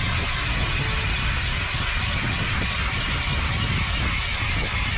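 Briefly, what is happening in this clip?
Electric ice auger running steadily as its spiral bit bores down through lake ice, a constant motor whine over a low rumble.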